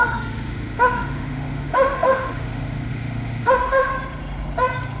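A dog barking about seven times, some barks in quick pairs, over the steady low hum of an ATV's engine running.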